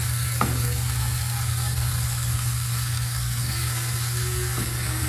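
Diced tomato, onion and chile sizzling in a frying pan while being stirred with a wooden spoon: a steady frying hiss, with one light click about half a second in.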